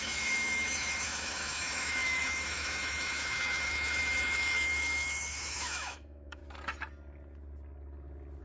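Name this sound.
circular saw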